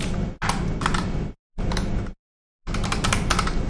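Typing on a computer keyboard: four short runs of keystrokes with brief pauses between them.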